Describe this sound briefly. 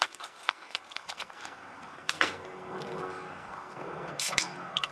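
Food sizzling as it cooks.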